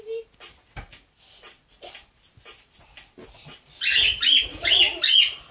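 Small pet parrot on a hanging rope perch toy: scattered soft clicks at first, then, in the second half, a run of about five loud, shrill calls.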